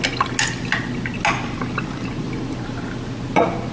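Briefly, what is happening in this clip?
Kitchen clatter of glass and caps: sharp clinks and taps from a bottle and a ribbed drinking glass, with cold brew coffee poured over ice in the glass and the ice clinking.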